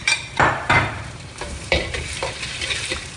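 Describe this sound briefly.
Metal wok spatula scraping and knocking against a wok while minced garlic fries in oil with a light sizzle. The scrapes come in short clusters.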